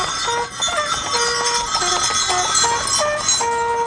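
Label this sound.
post horn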